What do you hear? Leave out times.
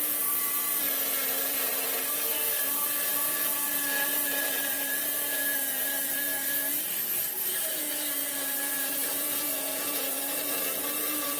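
Handheld electric stone cutter with a diamond blade running steadily as it cuts through a granite slab: a steady motor whine over grinding.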